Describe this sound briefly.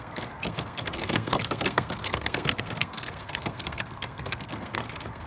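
A flock of racing pigeons moving about at close range on a hard ledge, their feet and beaks making many quick, irregular taps and clicks.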